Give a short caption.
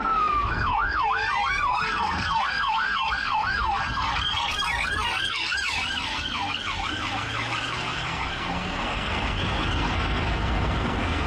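UK police car sirens in street traffic.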